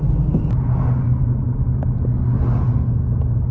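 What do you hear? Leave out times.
Car road noise and engine hum heard from inside the moving car's cabin, a steady low rumble. Several brief swells of noise rise and fade over it as oncoming cars pass.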